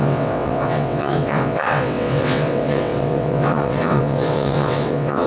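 A few scattered light clicks and taps from handling the thermoelectric cooler's power connector and wiring as the power is cut, over a faint steady hum.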